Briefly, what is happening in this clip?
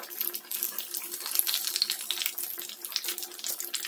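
Bread pakora, slices of batter-coated bread, shallow-frying in hot oil in a nonstick pan with a steady sizzle. Scattered clicks and scrapes come from a metal slotted spoon turning the pieces against the pan, over a faint steady low hum.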